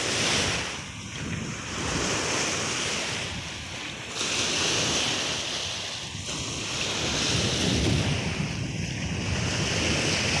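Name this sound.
waves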